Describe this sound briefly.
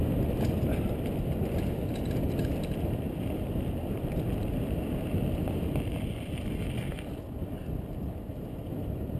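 Bicycle rolling fast downhill on a dirt track: a steady low rush of tyre noise and wind on the action camera's microphone, with a few faint rattles.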